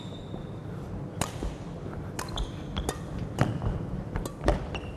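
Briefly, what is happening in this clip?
Badminton rally.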